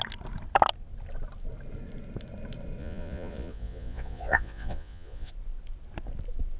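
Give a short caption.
Underwater handling sounds from a freediver working a speared hogfish on the spear shaft: irregular muffled knocks and scrapes over a low water rumble.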